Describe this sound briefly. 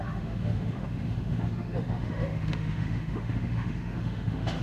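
Car engines idling steadily, a low even hum.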